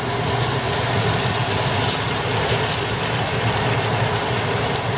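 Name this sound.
frying egg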